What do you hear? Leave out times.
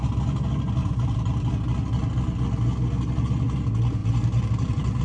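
Single-turbo 5.3 L GM V8 (L33) in an SN95 Mustang idling steadily and loudly through a short, open turbo dump pipe that exits just ahead of the front wheel.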